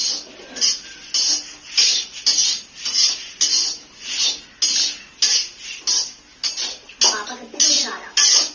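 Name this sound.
ladle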